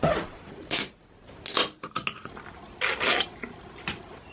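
A drinks can being handled: sharp clicks and a loud crack, then a sip and a short breathy exhale.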